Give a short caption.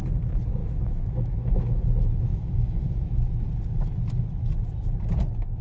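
Steady low rumble of a car driving on a wet road in the rain, heard from inside the cabin, with a few faint clicks.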